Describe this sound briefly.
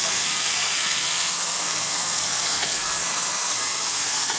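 Fiber laser cutter cutting thin metal sheet.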